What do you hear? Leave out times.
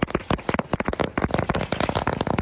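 A steady rushing hiss.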